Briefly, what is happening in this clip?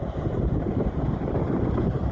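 Boeing 737-800 CFM56-7B turbofan engines at takeoff power during the takeoff roll: a steady, loud jet rush that swells and eases slightly.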